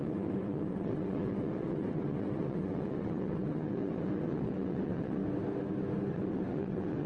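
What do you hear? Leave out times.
Steady drone of a tanker's engine and machinery heard on deck as the ship comes in to berth, a constant hum holding several low tones.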